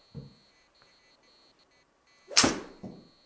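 A three hybrid striking a golf ball off a hitting mat with one sharp, loud crack about two and a half seconds in, trailing off over half a second, followed by a smaller knock just before the end. A faint dull thud comes about half a second in.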